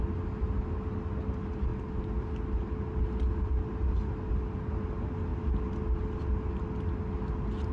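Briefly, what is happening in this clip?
Cabin noise of a Boeing 737 MAX 8 taxiing, heard from a window seat beside the wing. Its CFM LEAP-1B engines at taxi power give a steady hum with a constant mid-pitched tone over an uneven low rumble.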